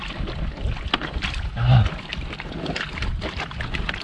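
Catfish thrashing in shallow muddy water while hands scoop through the mud: an irregular run of short wet slaps, splashes and squelches.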